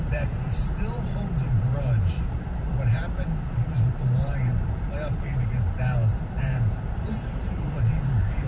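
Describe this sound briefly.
Car cabin noise while driving at highway speed: a steady low road and engine drone.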